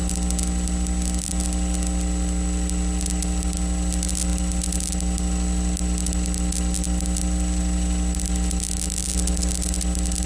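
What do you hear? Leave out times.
Steady electrical mains hum with several even overtones, under a scatter of faint crackles and clicks: background noise of a film transfer that carries no recorded sound.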